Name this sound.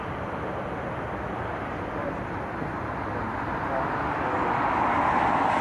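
jet engine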